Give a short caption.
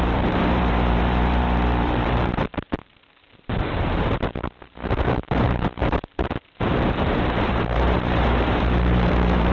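Electric motor and propeller of an FPV aircraft at steady throttle, heard through its onboard microphone over the analog video link, with wind noise.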